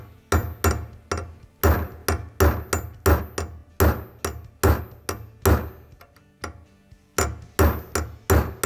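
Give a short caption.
Small hammer striking a brass punch to drift a tight pistol rear sight out of its dovetail, the slide clamped between bare steel vise jaws.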